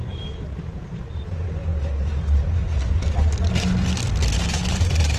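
A steady low rumble. From about three seconds in it is joined by a louder crackling rustle as a plastic instant-noodle packet is handled and the dry noodles are tipped into the pot of water.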